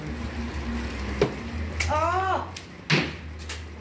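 Recurve bow shot: a sharp snap of the string about one and a half seconds in, a brief voiced exclamation, then a louder thump just after three seconds.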